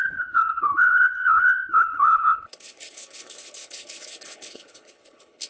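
A man whistling a short tune, one clear note stepping up and down, for about three seconds. It cuts off suddenly, and faint rapid clicking follows.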